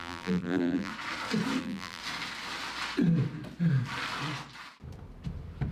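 A man's repeated groans of pain: a string of short cries, each falling in pitch, over a hissing background. They stop abruptly about four and a half seconds in, leaving a low hum and a few faint clicks.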